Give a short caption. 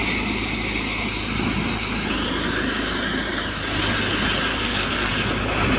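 Multi-crop thresher running under load: a loud, steady mechanical drone with a constant low hum that swells and eases now and then as crop plants are fed in.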